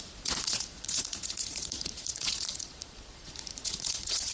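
Shiny foil wrapper of a giant chocolate egg crinkling and crackling in short scattered bursts while scissors cut the cloth cord tied around it.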